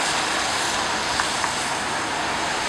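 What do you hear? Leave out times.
Steady outdoor rushing noise with no distinct events.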